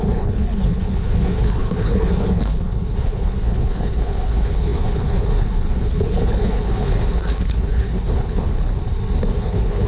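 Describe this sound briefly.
Steady rush of wind over an action camera's microphone, mixed with tyre and road noise from a racing bicycle at speed, with scattered light ticks throughout.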